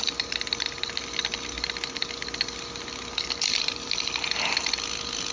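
Light-up LED fidget spinner spun by hand, giving faint, rapid ticking, with a few sharper clicks a little past halfway.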